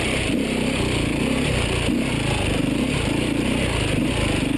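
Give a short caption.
Beta 450 RR's four-stroke single-cylinder engine running under a rider's throttle on a rough trail, its pitch and loudness rising and falling repeatedly, with occasional knocks from the bike over rocks.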